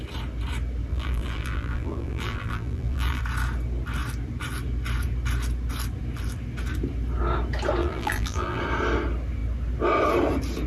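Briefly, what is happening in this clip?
Double-edge safety razor (RazoRock Lupo.95) scraping through lathered stubble in short, quick strokes, a faint crackly scratching.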